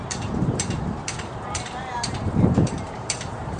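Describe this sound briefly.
Hoofbeats of a horse trotting on arena sand.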